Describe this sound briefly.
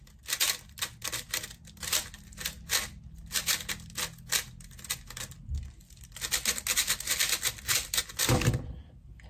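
A 3x3 speed cube being turned fast by hand.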